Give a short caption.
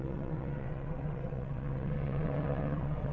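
Steady drone of an aircraft in flight: engine and rotor noise made of several even tones.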